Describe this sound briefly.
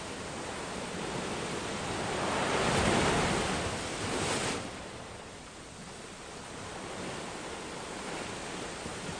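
Ocean waves breaking and washing up a beach.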